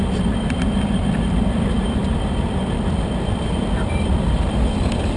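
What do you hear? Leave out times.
Steady rushing wind and road rumble on a handlebar-mounted camera as a bicycle is ridden along a paved street, with frequent short rattles and knocks from the bike over bumps. A motor vehicle's low hum rises and fades at times, as traffic passes.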